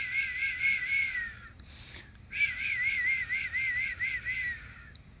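Two warbling, whistle-like phrases, each about two seconds long, with a pause of about a second between them.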